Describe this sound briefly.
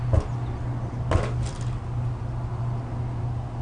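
Ultra Punch Needle stabbing through weaver's cloth stretched tight in a frame, one short click per stitch.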